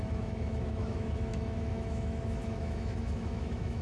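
Scania K230UB double-decker bus under way, heard from inside on the upper deck: a steady rumble of its rear-mounted engine and running gear, with a few steady hum tones over it.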